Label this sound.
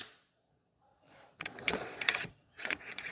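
air rifle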